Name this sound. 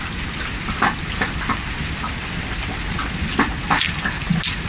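taps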